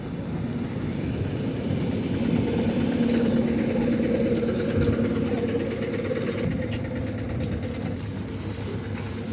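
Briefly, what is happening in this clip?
ED9M electric multiple unit humming steadily at the platform.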